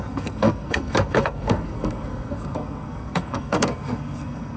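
Plastic tail light housing clicking and knocking against the car body as it is pushed into its clips on a Subaru Outback. A quick run of knocks comes about a second in, and two sharper knocks come near the end.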